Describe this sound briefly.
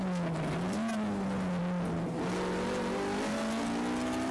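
Honda Civic 1.6 VTi's four-cylinder engine at full race pace, heard from inside the cabin.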